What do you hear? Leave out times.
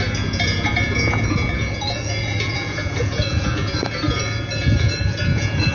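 Bells on a herd of grazing cattle clanking irregularly, many short ringing notes at several different pitches, over a steady low hum.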